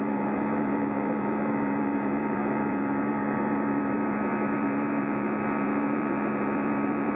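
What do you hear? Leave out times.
Steady jet engine and airflow noise inside an Airbus A320's cabin, heard from a window seat by the wing, with a constant low hum under it.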